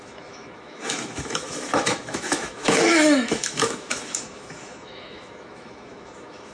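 Cardboard box flaps being pulled open: rustling, scraping and small clicks of cardboard. Near the middle comes a sharp sound, then a short vocal sound falling in pitch.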